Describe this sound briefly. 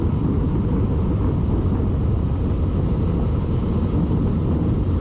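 A vehicle driving along a road: a steady, dense low rumble of mixed engine, tyre and wind noise, with no distinct engine note standing out.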